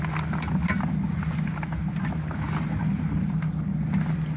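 Engine running steadily with a low hum, and two short sharp clicks: one about a second in and one near the end.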